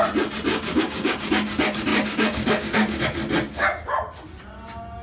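Hand saw cutting a particleboard sheet with quick, even back-and-forth strokes that stop about three and a half seconds in.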